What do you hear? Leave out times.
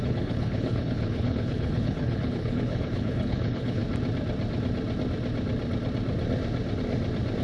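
Motorcycle engines idling steadily in a group of stopped bikes, a continuous even running sound with no revving.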